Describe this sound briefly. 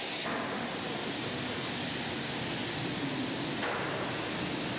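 Steady hissing machinery noise of an aluminium plant's ingot-handling floor.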